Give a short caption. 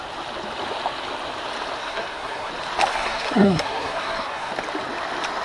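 Steady rush of fast river current flowing past the boat.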